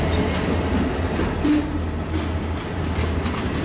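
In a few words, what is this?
freight train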